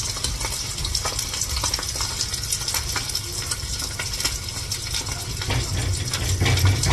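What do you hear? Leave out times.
An egg frying in butter in a nonstick pan, sizzling steadily with scattered small pops and crackles.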